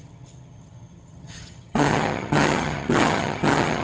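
Hammer blows struck by hand on a long curved workpiece, four sharp strikes about two a second starting about two seconds in, each ringing briefly as it fades. Before them only a low steady hum.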